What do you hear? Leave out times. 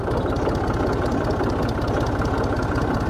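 Fiat tractor's diesel engine running steadily under load as the tractor drives along in gear, heard close up with an even, rapid beat.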